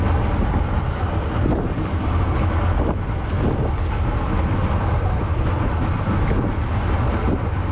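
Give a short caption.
Boat's outboard motor running steadily under way, with heavy wind noise buffeting the microphone.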